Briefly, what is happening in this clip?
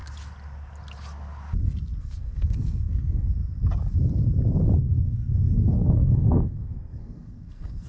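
Bison drinking at a stock tank.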